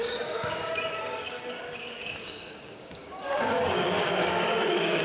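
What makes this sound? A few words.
basketball game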